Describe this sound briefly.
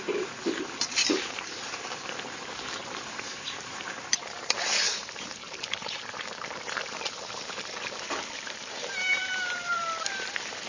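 Fish-head curry simmering in a karahi.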